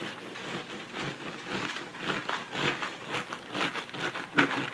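Serrated bread knife sawing back and forth through the crust of a bread-machine loaf, in repeated short strokes, two or three a second.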